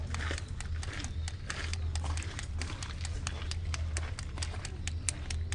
bamboo drain, Kodai-ji zen garden, Kyoto - water drop staccato
Kyōto-fu, Japan, 9 November 2014